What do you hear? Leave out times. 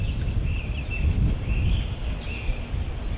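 Songbirds singing in the forest, a continuous run of short chirps and warbled phrases from more than one bird, over a steady low rumble.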